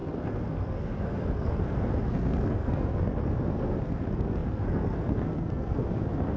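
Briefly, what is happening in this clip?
Yamaha YS 125 single-cylinder four-stroke motorcycle with a LeoVince exhaust, riding under throttle over a rush of wind noise.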